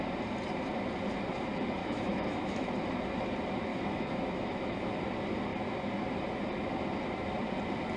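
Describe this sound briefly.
Steady hum and hiss inside a car cabin, from the car's running engine and ventilation fan, with no change throughout.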